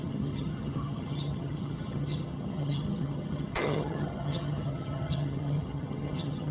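Outdoor ambience: a steady low rumble and a steady high hiss, with faint, scattered bird chirps. One sharp click a little past the middle.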